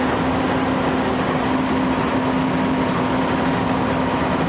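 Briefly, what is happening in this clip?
The Cummins ISM diesel engine of an Autocar Xpeditor grapple truck running steadily at idle, with a steady humming note through it.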